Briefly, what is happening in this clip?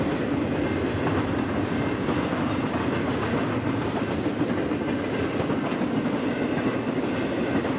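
Intermodal freight train of container well cars and trailer flat cars rolling past close by: a steady, loud rumble and rattle of wheels on rail with a light clickety-clack.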